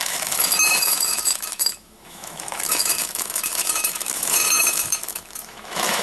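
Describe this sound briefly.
Kitchen handling sounds on a granite counter: a ceramic mixing bowl and containers being set down and moved.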